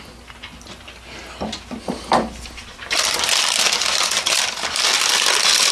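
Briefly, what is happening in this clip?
Crinkling of the covering sheet and the shrunken plastic bags as they are handled, coming in bursts, mixed with clinks and knocks of a thin metal baking tray.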